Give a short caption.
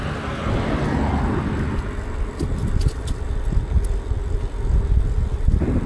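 Wind rumbling on the microphone of a moving bicycle, with tyre noise on asphalt.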